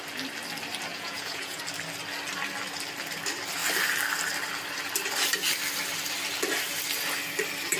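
Chicken pieces with onions frying and sizzling in a nonstick pan on an induction cooktop, with a steady hum underneath. About four seconds in the sizzle swells as a spatula starts turning the pieces, and in the second half the spatula knocks and scrapes against the pan several times.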